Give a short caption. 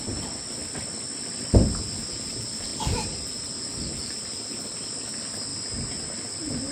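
A steady, high-pitched chorus of insects, crickets or similar, droning without a break.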